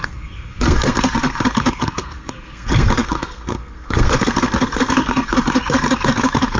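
H73 miniature brass single-cylinder model gas engine being spun over by hand at the flywheel, clattering rapidly in three bursts of one to three seconds each. It nearly starts but does not keep running.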